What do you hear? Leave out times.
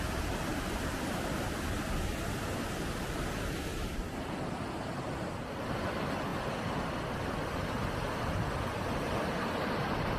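Flooded Schuylkill River water rushing and churning through a line of breaking standing waves, a steady, continuous noise of turbulent water.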